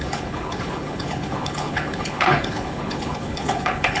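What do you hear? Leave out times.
Small wood screws being undone from the wooden driving unit of a home-made magnet wheel with a screwdriver and fingers: faint scrapes and light ticking.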